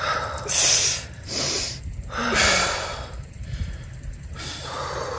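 Several deep, noisy breaths in and out, about one a second, from people sitting in icy lake water during a cold plunge: controlled breathing against the cold.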